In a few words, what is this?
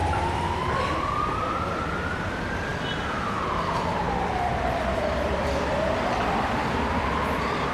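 siren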